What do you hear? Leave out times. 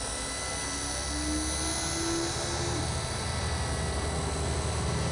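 Eachine E130 RC helicopter hovering, its electric motors and spinning rotor blades giving a steady high whine.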